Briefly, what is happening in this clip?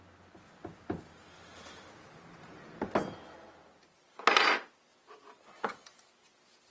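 A mallet striking the axle hub of a cultipacker to take it apart.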